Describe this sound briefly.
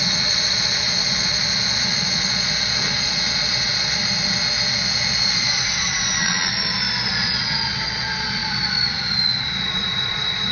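HO-scale BNSF SD40 model diesel locomotive running with a steady high whine over a low engine drone.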